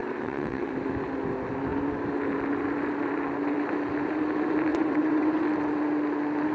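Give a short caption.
Joyor S10-S electric scooter's hub motors whining as the scooter speeds up on a dirt road, the whine slowly rising in pitch and getting louder, over the rush of tyres on the dirt.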